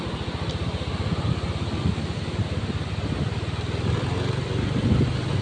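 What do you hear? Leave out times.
A vehicle engine running steadily at low speed, a low even hum, with some road and surf noise behind it.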